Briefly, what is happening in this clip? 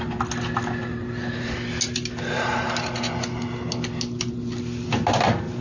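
Scattered short clicks and clinks of small metal parts and tools being handled during reassembly of a gas water heater's burner and control, over a steady low hum.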